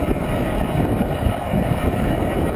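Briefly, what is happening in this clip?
Steady, loud wind rushing over an action camera's microphone as a mountain bike speeds downhill, mixed with the rolling noise of the ride.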